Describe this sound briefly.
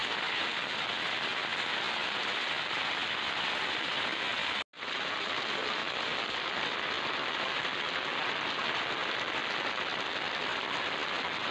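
Steady monsoon rain falling on wet concrete and muddy ground, an even hiss of drops.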